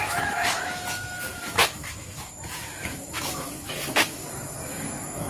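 A rooster crowing once, one long call that ends about a second in, followed by two sharp knocks.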